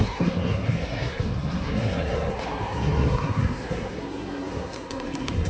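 Radio-controlled model airplane flying overhead, its motor and propeller giving a steady buzzing note that slowly falls in pitch as it passes. A second, lower steady tone joins about three and a half seconds in, over a low rumble of wind on the microphone.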